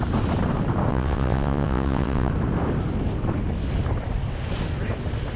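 Steady wind buffeting the microphone over the rush of water from a boat running on the lake.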